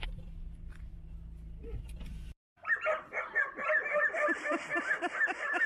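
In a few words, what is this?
dog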